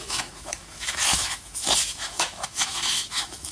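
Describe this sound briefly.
Small paper sticker sheet rustling and crinkling between the fingers as a sticker is peeled off its backing, with a few sharp little clicks.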